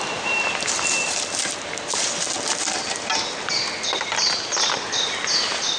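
A steel camping pot set down on campfire embers, with one sharp metallic clink near the end. Scattered small ticks and crackles run through, and a bird sings short repeated high notes from about three seconds in.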